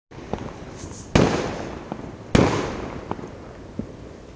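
Aerial fireworks bursting: two loud booms a little over a second apart, each trailing off over about a second, with several smaller pops between them.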